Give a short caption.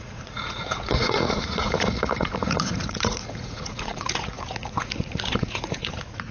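Pembroke Welsh corgi chewing and gnawing on something hard: irregular crunches and clicks.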